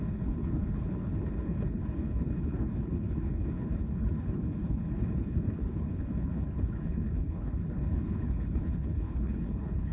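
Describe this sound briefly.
Cabin noise of a Boeing 737-800 rolling out and slowing on the runway after landing: a steady deep rumble from the wheels and CFM56-7B engines.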